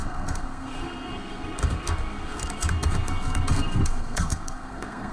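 Typing on a computer keyboard: scattered clusters of keystrokes, with one louder key press about four seconds in.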